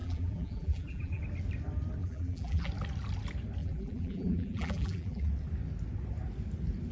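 Water splashing and trickling as a fishing net is set in the water, over a steady low rumble. A short run of faint high ticks comes about a second in, and sharper splashes come about two and a half and four and a half seconds in.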